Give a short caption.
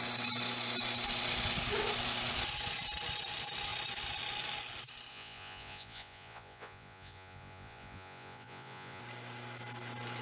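Taig CNC milling machine's spindle running.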